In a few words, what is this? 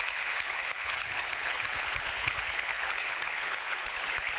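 applause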